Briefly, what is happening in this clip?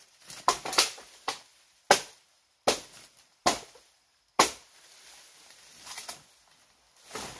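A series of sharp chopping strikes at uneven intervals, some coming in quick runs of two or three, with fainter scraping and knocking between them.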